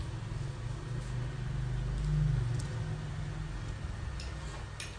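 Low engine rumble of a passing vehicle, swelling to its loudest about halfway through and then fading, with a light click near the end.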